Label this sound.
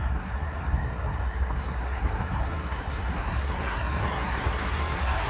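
traffic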